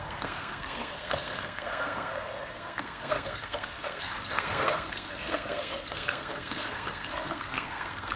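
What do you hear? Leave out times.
Close-miked wet eating sounds: slurping, smacking and chewing a piece of saucy, spicy sea snail meat, with many small clicks from the mouth.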